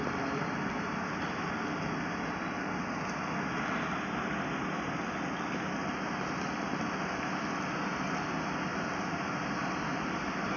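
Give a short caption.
Whirlpool bathtub running, its jets churning and bubbling the water with a steady rush.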